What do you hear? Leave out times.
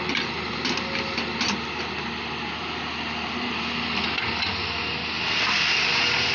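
2007 Doosan DX140W wheeled excavator's diesel engine running steadily under digging load, with scattered cracks and knocks as the bucket works the soil.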